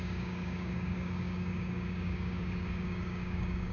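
An engine idling steadily: a constant deep hum that holds one pitch without revving.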